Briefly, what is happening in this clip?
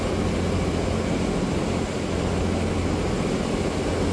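Ferry's engine running steadily at cruising speed, a loud low drone, over the rushing of the churning wake behind the stern.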